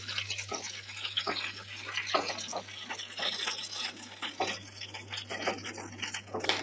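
Hot oil in a frying pan sizzling with a steady hiss and irregular small crackles and pops, from the freshly fried chicken steaks being lifted out.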